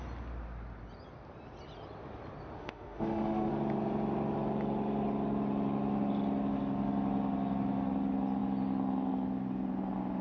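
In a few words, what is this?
truck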